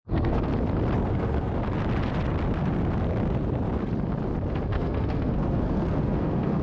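Loud, steady rush of wind buffeting the microphone, as on a boat moving at speed. It cuts in suddenly after a brief silence.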